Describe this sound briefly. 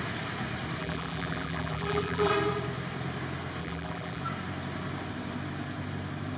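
Steady low engine-like hum, as of a motor vehicle running.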